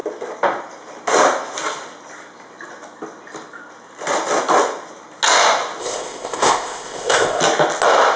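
Cardboard scraping and rustling in several separate bursts as a boxed product is unpacked: the printed outer sleeve slid off the box and the top flaps pulled open. One sharp click comes near the end.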